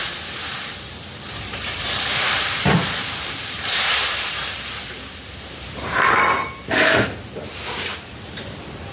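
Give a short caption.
A metal spatula scrapes and taps against a steel wok as vegetables stir-fry with a light sizzle.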